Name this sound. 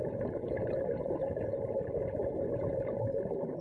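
exhaled bubbles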